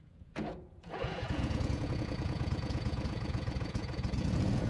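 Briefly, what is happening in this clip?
Repowered lawn tractor's Briggs & Stratton 20 hp V-twin engine starting.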